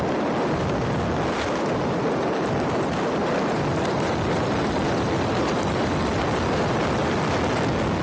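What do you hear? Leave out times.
Steady, loud wind rush on the microphone of a motorcycle riding at speed, mixed with the bike's road noise.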